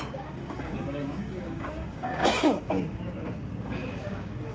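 Chatter and dining-room noise, with one short, loud vocal burst about two and a half seconds in.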